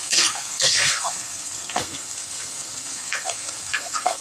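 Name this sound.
spatula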